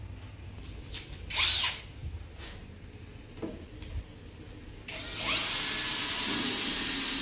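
Cordless drill running against the cabinet's white laminated board: a short spin-up about a second in, then a longer steady run of about three seconds near the end.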